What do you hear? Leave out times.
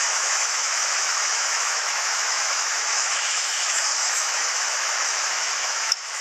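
Mountain headwater stream running over boulders and small cascades: a steady rush of water.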